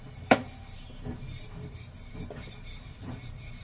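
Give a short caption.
Ribbed wooden rolling pin rolling out a floured dough wrapper on a plastic cutting board: repeated rubbing strokes.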